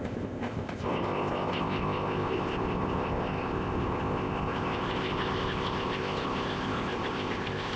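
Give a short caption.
Train running behind Class 35 Hymek diesel-hydraulic D7076: rumble of wheels on the rails with a scatter of clicks.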